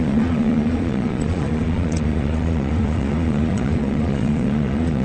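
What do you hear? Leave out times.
Steady low machine hum.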